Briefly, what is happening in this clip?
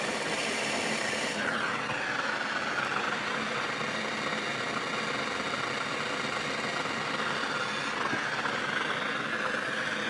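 Gas blowtorch flame burning steadily while it heats a copper pipe tee fitting to sweat a solder joint. Its tone shifts a couple of times.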